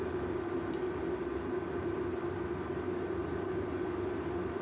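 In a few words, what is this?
stove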